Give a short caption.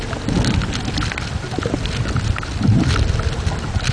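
Underwater ambience picked up by a submerged camera: a constant crackle of scattered sharp clicks, with low whooshes of moving water now and then.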